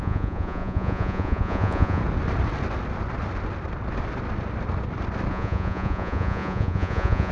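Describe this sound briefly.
Kawasaki VN1500 V-twin engine running steadily while the motorcycle cruises along, mixed with wind rushing over the microphone.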